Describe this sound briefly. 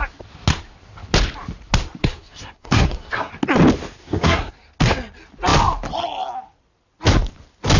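Movie fistfight.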